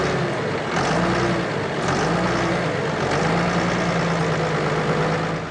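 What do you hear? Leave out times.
SAME Titan 190 tractor's diesel engine running.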